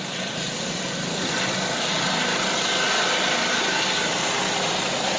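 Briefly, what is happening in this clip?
Air-ambulance helicopter lifting off.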